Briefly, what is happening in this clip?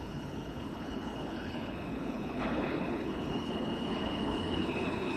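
An R160 subway train pulling into an underground station and slowing to a stop.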